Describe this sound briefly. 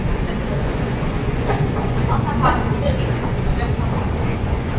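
Steady low rumble of an underground station concourse, echoing off the tiled tunnel walls, with faint voices now and then.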